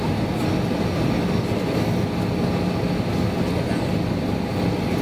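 Steady cabin noise of an Airbus A320 airliner in flight, heard from a window seat. It is a low, even drone of the jet engines and rushing air, with a few faint steady hums beneath it.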